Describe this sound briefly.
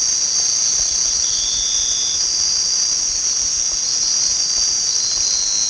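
Dense chorus of jungle insects trilling steadily at a high pitch.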